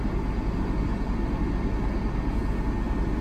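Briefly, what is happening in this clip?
TEP70BS diesel locomotive's 16-cylinder engine running at idle: a steady, loud low rumble.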